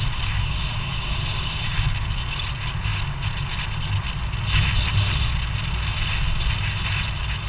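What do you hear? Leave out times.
Wind buffeting the microphone of a camera mounted on a moving bicycle, over the hiss of tyres rolling on asphalt.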